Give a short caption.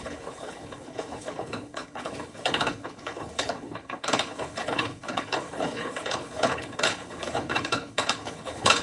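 A reamer being turned inside a rifle barrel bore, cutting metal: a steady scraping with rapid clicks and chatter.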